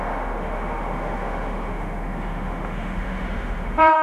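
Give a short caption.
Diesel locomotive engine running with a steady hum, slowly growing louder.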